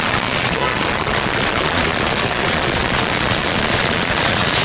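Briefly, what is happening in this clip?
Steady rain falling on a wet city street, a continuous hiss.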